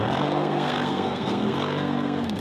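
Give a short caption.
Formula offroad buggy's engine at full throttle on a steep climb.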